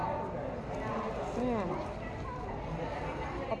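Background voices talking in a busy restaurant, with someone chewing a crusty sandwich close to the microphone.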